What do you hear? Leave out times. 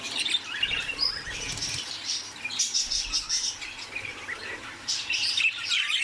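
A large flock of budgerigars in a breeding aviary chattering, warbling and chirping all at once, many birds overlapping without a break. A faint steady low hum runs underneath.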